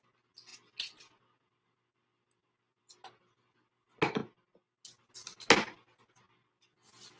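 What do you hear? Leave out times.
Small laser-cut wooden stars being pushed out of a thin wood sheet while blue painter's tape is peeled and crumpled: scattered light clicks, taps and rustles.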